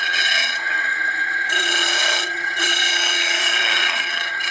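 A 12-inch disc grinder running with a steady whine while a steel knife blank is pressed against the abrasive disc, giving a harsh grinding hiss. The hiss drops out for about a second near the start as the steel comes off the disc, then resumes.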